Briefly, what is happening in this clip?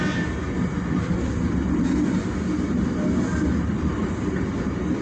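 Commuter train running along the track, heard from the rear of the train: a steady rumble of wheels on rails.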